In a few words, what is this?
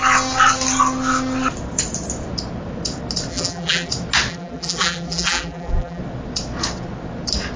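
tap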